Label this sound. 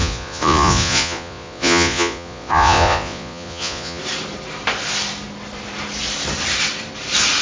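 onions in colander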